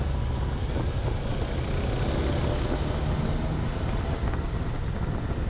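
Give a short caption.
Heavy wind noise on the microphone of a camera moving at road speed, over a steady low engine drone.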